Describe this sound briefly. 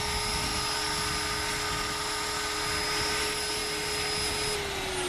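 Electric RC helicopter, an Align T-Rex 500 Pro in an MD500E scale fuselage, in flight: a steady high motor whine over the rotor blades.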